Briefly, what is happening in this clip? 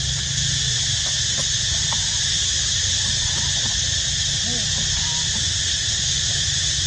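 A steady chorus of insects droning, high-pitched and unbroken.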